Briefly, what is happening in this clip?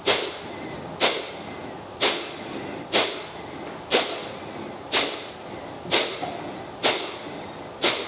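Kapalabhati breathing.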